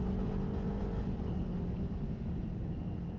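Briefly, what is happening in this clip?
Motorcycle engine running at road speed with heavy wind rush, fading out gradually.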